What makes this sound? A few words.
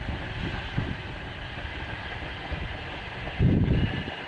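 freight train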